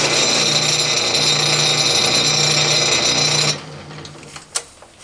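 South Bend Model A lathe running steadily with a fixed whine, then switched off about three and a half seconds in and coasting down, with a single click about a second later.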